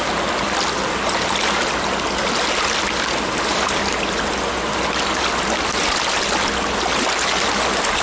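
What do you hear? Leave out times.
Steady rushing and splashing of water as a fast-moving container ship's bow wave and wash pass close by, with a low hum underneath.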